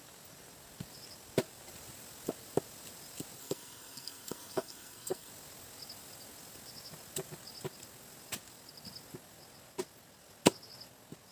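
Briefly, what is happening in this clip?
A blade chopping into lakatan banana plant material.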